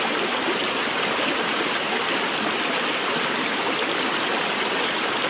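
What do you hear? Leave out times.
A small mountain stream flowing steadily.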